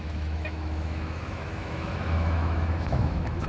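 Steady low rumble of distant road traffic, swelling a little midway, with a few light clicks and a short faint high call near the end.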